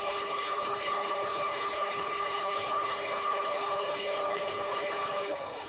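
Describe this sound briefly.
Metal lathe running with a steady whine from its motor and gearing while a drill in the tailstock chuck bores into the spinning steel workpiece.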